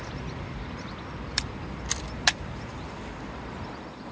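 Air rifle's cocking lever cycled to chamber the next pellet: three sharp metallic clicks over about a second, the last the loudest, over a steady low rumble.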